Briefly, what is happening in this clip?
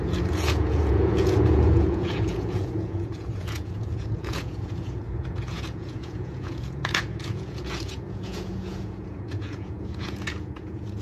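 Green husks being torn and stripped off fresh ears of corn by hand: irregular crisp rips and rustling.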